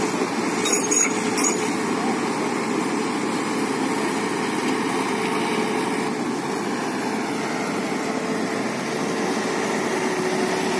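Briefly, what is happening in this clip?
JCB JS81 excavator's diesel engine running steadily, its pitch briefly rising and falling a couple of times.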